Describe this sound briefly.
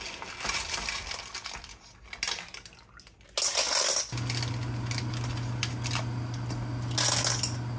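Shellfish in their shells are dropped into a stainless steel pot of water and stirred with a ladle, the shells clattering against the pot and each other.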